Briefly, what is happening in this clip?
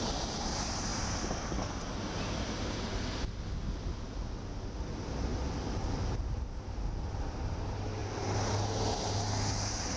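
Road traffic.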